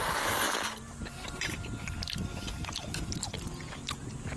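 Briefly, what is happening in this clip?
A person eating cold chicken noodle soup (chogye-guksu) close to the microphone.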